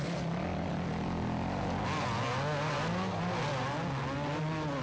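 Racing motocross bike engines being revved hard, their pitch rising and falling quickly with throttle and gear changes, with more than one engine heard from about two seconds in.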